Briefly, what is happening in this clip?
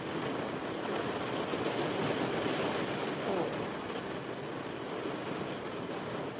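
Heavy rain drumming steadily on the roof of a parked vehicle, heard from inside the cab as a dense, even rush.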